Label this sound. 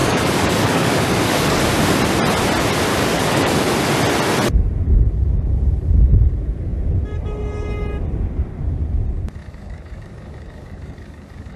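rushing water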